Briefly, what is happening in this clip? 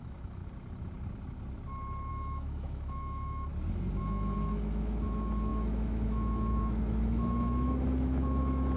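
A Peterbilt 335 truck's CAT C7 diesel engine pulling away and running up.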